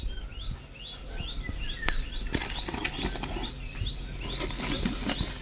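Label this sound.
bird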